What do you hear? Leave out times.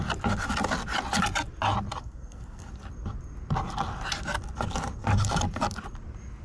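Fillet knife scraping and cutting against a plastic cutting board as the skin is worked off an oyster toadfish fillet: irregular short scrapes and clicks in two spells, with quieter pauses between.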